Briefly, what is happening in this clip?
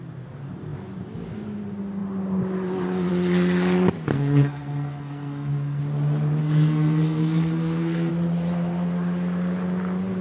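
Dallara Stradale EXP track car's turbocharged four-cylinder engine accelerating hard past the trackside.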